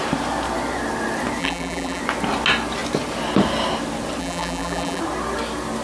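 A few short, sharp clicks and knocks from utensils and food being handled on a kitchen counter. They come in a brief cluster in the middle, two louder ones about a second apart, over a low steady room background.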